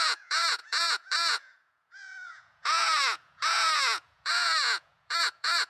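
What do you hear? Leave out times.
Mouth-blown crow call sounding a run of loud, harsh caws in series of three to seven, some quick and clipped, some drawn out, with short pauses between the series. Fainter caws come in some of the gaps.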